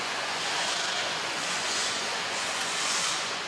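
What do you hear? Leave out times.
Steady noise of a truck assembly hall, a dense hiss-like rush of machinery and air.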